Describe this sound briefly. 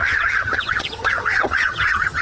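A broody hen clucking as she feeds her chicks at a feed bowl, with the chicks' quick runs of high peeping and geese calling now and then.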